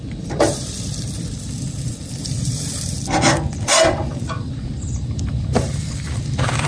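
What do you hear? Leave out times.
Pancakes cooking on a camp stove: a steady low rush from the burner, with a few sharp clinks of utensil on pan.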